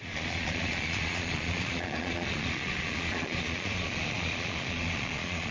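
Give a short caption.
Freight train of open wagons rolling past.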